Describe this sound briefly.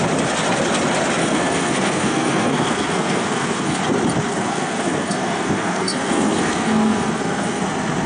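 CAT diesel engine of a Challenger SP115B self-propelled swather running steadily as the machine drives slowly across a gravel lot.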